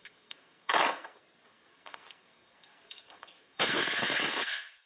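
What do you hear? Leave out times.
A 24-volt brushless cordless drill boring through a washer into a belt grinder's drive pulley for a set screw.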